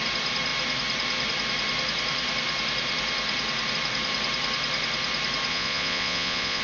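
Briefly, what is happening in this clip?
xTool S1 20 W diode laser engraver running during an engrave on its rotary, giving a steady whir with several constant tones.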